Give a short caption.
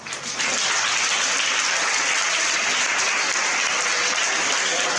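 Audience of schoolchildren applauding in a hall.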